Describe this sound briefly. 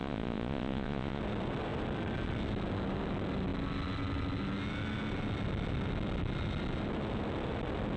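Model airplane's motor and propeller running in flight, picked up loud by an onboard camera along with wind rush.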